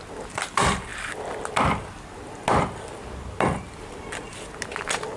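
Large knife chopping through raw chicken onto a wooden block: about five sharp chops roughly a second apart, then a couple of lighter knocks near the end.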